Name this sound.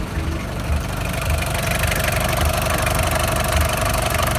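diesel engine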